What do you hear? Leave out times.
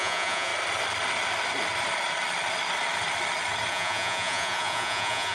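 Electric drill driving a roller grain mill, crushing malt for the mash.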